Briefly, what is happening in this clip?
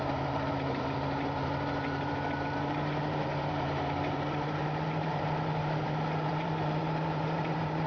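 John Deere 8260R tractor's six-cylinder diesel engine running steadily under load while pulling a disc harrow through the field.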